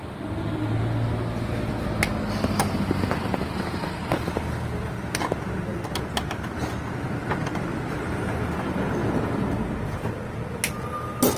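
Scattered sharp clicks and small knocks of hands and a small hand tool handling wires in a tower fan's plastic base, over a steady low background rumble.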